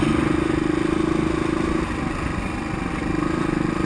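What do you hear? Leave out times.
Suzuki DR200's single-cylinder four-stroke engine running at a steady low pace while the dirt bike rides a rough dirt trail.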